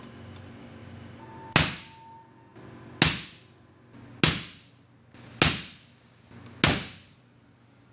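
Five suppressed 300 PRC rifle shots, a little over a second apart, each a sharp crack with a short echoing tail. Fired from a Christensen MPR through an AB Raptor suppressor for sound-level measurement.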